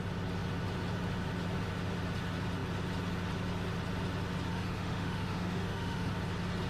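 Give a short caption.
International 1086's turbocharged six-cylinder diesel engine running steadily at working speed while powering a round baler, heard from inside the tractor cab.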